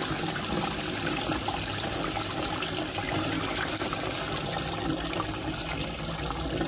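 Trapped rainwater pouring steadily out from under a BMW 4 Series F33 convertible and splashing onto paving stones. This is water that had built up in the car's body behind a drain blocked with gunk, the cause of its sloshing sound.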